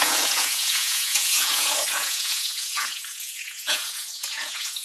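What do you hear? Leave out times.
Shing fish (stinging catfish) sizzling as they fry in hot oil in a karahi. The sizzle flares up a few times as the fish are turned with a metal spatula, with light scrapes and taps of the spatula on the pan.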